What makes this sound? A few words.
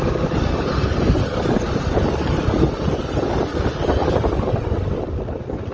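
motorcycle engine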